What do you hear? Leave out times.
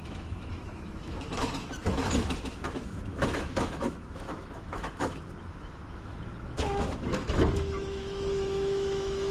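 Clanks, knocks and rattles of a metal hand truck stacked with soda cases being moved in a delivery truck's cargo box and wheeled over pavement.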